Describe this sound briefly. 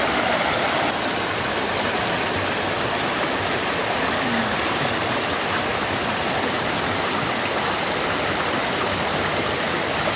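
Shallow stream water rushing steadily over a slatted bamboo fish-trap ramp.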